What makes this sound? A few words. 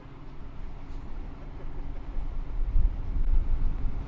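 truck and trailer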